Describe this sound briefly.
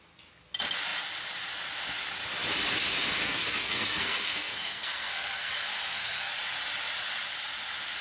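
A fine jet of mist spraying upward from a brass nozzle, hissing steadily.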